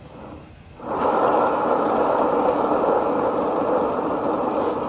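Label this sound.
paint spinner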